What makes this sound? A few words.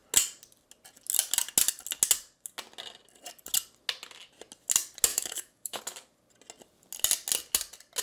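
pliers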